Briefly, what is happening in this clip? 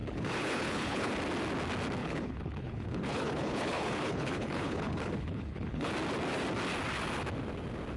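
Freefall airflow roaring over a skydiver's helmet-mounted camera microphone: a loud, steady rush of wind.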